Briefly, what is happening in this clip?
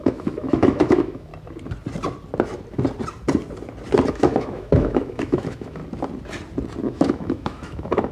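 Handling noise from unpacking a cardboard box: irregular rustles, scrapes and clicks as the box and the plastic device inside are touched and moved.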